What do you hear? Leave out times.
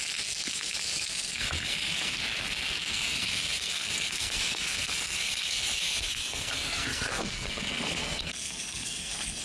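Small wood fire crackling in a Hive stove (the Honey stove extension), with sausages sizzling in a pan on top in a steady hiss.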